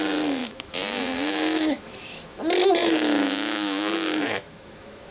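A toddler making a "brrrum" car-engine noise by buzzing the lips while voicing, in three stretches: one ending about half a second in, a short one right after, and a longer one from about two and a half seconds in to near five.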